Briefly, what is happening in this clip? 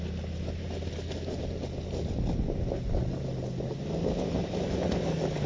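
Mercedes-AMG G63's 4.0-litre twin-turbo V8 running off-road on loose rock, its revs rising and falling several times.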